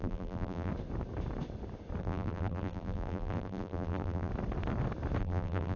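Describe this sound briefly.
Steady low rumble and rush of a passenger train in motion, heard from on board, with wind rushing over the microphone.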